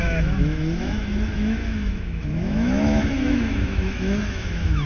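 Ariel Atom engine out on the auto-test course, revving up and down as it accelerates and slows, each rise and fall in pitch lasting about a second, over a low steady rumble.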